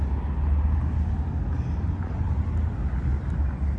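Outdoor city ambience at night: a steady low rumble with a faint hiss above it.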